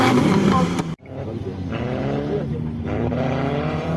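Off-road competition buggy's engine revving hard as it drives through the dirt course. About a second in, the sound cuts off abruptly, then quieter engine revving rising and falling continues.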